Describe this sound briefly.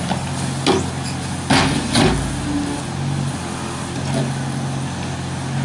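Mini excavator's engine running steadily, rising and falling in level as the hydraulic arm works.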